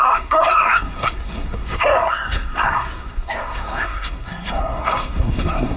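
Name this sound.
dog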